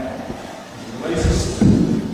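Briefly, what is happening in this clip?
Low, indistinct talking echoing in a large hall.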